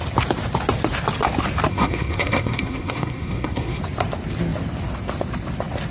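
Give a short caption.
Horses' hoofbeats on a dirt riding arena as the horses trot and canter past.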